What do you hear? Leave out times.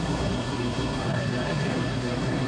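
Tour helicopter heard from inside the cabin during take-off and climb-out: steady, loud turbine and rotor noise with several steady whining tones over a dense rumble.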